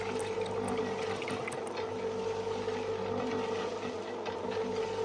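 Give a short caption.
Small electric motor of a miniature model concrete mixer running at a steady speed, turning the drum through its gear drive with a constant hum and whine while wet cement mix churns inside.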